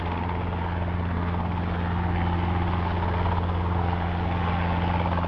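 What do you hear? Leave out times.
Robinson R22 Beta II helicopter hovering low, its two-blade main rotor and Lycoming four-cylinder piston engine running steadily.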